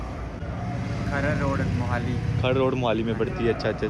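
A motor vehicle's low engine and road rumble, swelling through the middle as it passes, under people talking.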